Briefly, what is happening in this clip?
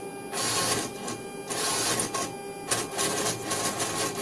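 Servo motors and gear trains in a Collins 331A-8K horizontal situation indicator whirring in short stop-start bursts, driving the compass card and course arrow quickly round to follow hand-turned synchros.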